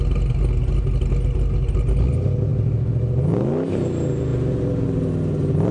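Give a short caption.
Supercharged 410-cubic-inch stroker V8 of a 1998 Jeep Grand Cherokee, breathing through headers and a Flowmaster Series 50 muffler, idling with a heavy lope and revved in short, sharp throttle blips.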